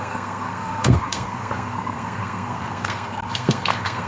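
Gas hob burner being lit under a wok: two sharp clicks about a second in, then the low steady hiss of the burning gas, with a few light ticks near the end.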